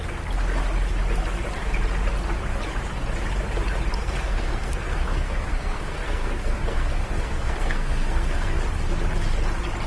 Making a little pause drinking a coffee on the patio.
Wuppertal, Germany, 1 August 2013